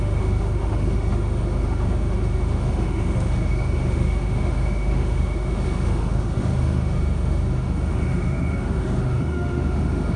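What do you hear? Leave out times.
Rescue helicopter heard from inside the cockpit on its landing approach: steady engine and rotor noise with a high, even whine.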